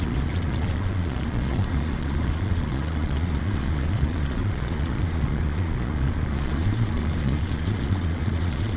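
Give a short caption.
Steady road and engine noise heard from inside a moving car's cabin, a constant low drone with a haze of tyre noise, unchanging throughout.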